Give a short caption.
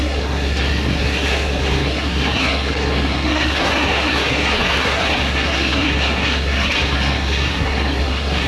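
Steady low drone of heavy machinery at a sugarcane truck-unloading platform.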